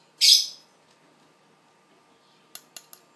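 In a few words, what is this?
owl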